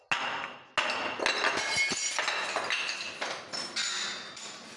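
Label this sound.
glass bottle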